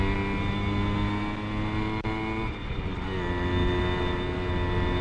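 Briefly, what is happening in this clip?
Simson single-cylinder two-stroke moped engine running under way, its pitch climbing slowly as it pulls.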